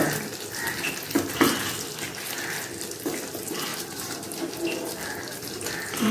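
Wooden spatula working a thick poppy-seed and curd sauce over fish pieces in a pan: soft wet sloshing and smearing, with a few light, irregular knocks of the spatula on the pan.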